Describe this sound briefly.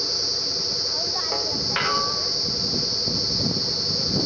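Water-well drilling rig running steadily, with a high-pitched whine over a low engine rumble.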